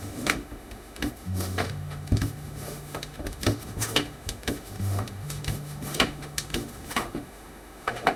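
Vegetable peeler scraping the skin off a raw carrot in quick, scratchy strokes, about two or three a second.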